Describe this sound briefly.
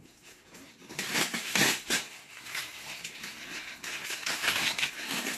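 Clear plastic shrink-wrap being torn and pulled off a cardboard box, crackling and crinkling on and off.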